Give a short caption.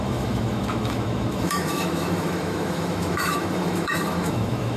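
Three sharp metal clinks against a stainless steel mixing bowl as food is tipped and scraped in from a frying pan with a spatula.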